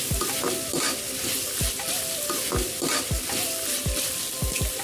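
A metal spatula scrapes and knocks against a metal kadai as chicken pieces are stirred in a thick masala, over a steady sizzle of frying. The sharpest scrapes come about one second and three seconds in.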